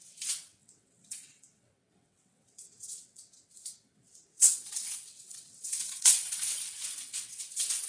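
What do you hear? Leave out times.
Clear cellophane wrap crinkling and crackling as it is stripped off a length of PVC plastic wiremold raceway.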